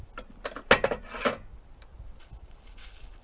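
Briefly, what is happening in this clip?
A pine log rolled and shifted on a chainsaw mill's steel bunks: irregular knocks and metallic clinks of wood against metal.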